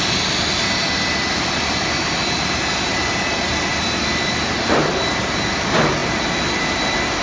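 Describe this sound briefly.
Cast film extrusion line running: steady, loud machine noise with a hiss and thin high whines.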